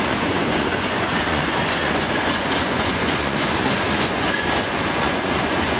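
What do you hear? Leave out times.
Freight train of railway tank cars rolling past at close range: a steady, loud clatter and rumble of steel wheels over the rails. A faint steady high tone runs through it.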